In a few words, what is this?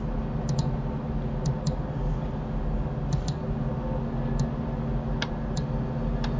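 computer mouse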